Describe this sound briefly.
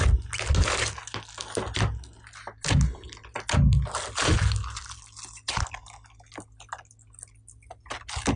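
Hands squeezing, kneading and pressing a large mass of glossy slime mixed with clay and glitter: wet squishes, sticky crackles and sharp clicking pops in irregular bursts, with brief pauses.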